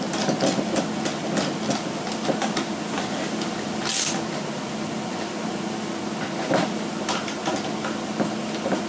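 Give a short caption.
Small screws, kit parts and hand tools being handled while assembling an RC truck's leaf-spring suspension: scattered light clicks and ticks.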